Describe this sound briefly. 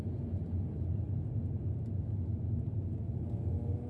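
Mazda MX-6 driving gently, heard from inside the cabin: a steady low engine and road rumble.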